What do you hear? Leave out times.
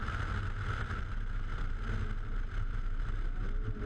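A hatchback being driven hard on a road course: wind rushing over the microphone makes a steady loud rumble, with the car's engine underneath, its pitch rising and falling through the corners.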